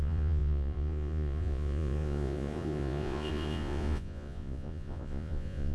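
A vehicle engine running close by with a steady low hum and a brief high squeal about three seconds in. About three and a half seconds in, a sudden cut leads into general city traffic noise.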